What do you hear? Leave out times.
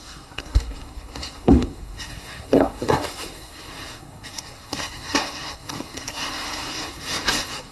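Cardboard box and packing foam being unpacked by hand: rustling and scraping of foam and cardboard, with scattered knocks and thumps as pieces are lifted out and set down.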